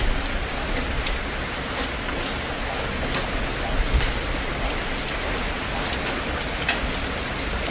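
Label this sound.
rain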